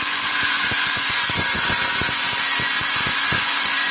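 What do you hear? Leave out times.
Hitachi angle grinder running at speed with a steady high whine.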